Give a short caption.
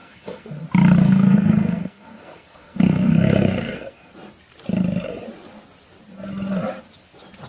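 Lions roaring in a fight.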